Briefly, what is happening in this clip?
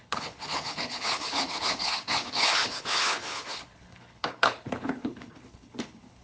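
Plastic scraper scraping dried chalk paste off a chalkboard in two long spells of strokes.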